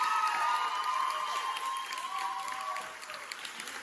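Audience clapping and cheering, with high whoops over the applause; the cheering thins out about three seconds in while the clapping carries on.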